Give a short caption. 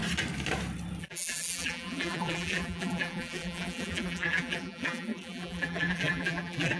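Fingers mixing a wet spice paste in a stainless steel plate, with repeated scrapes and light clicks on the metal.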